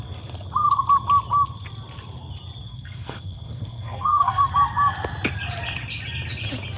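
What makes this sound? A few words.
animal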